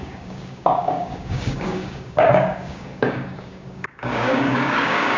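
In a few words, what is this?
blender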